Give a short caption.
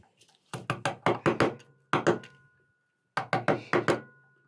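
Hand chisels cutting walnut in a relief carving.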